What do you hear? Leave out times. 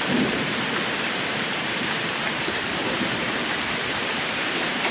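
Steady heavy rain pattering down during a thunderstorm, with low rolls of thunder.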